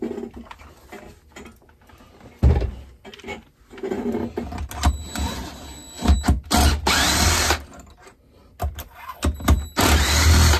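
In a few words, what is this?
cordless drill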